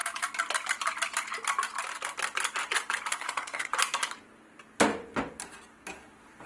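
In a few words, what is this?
chopsticks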